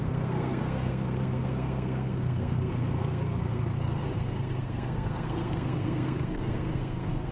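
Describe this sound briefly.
Motorcycle engine of a passenger tricycle running steadily under way in traffic, heard from the sidecar, with a steady low drone and road noise.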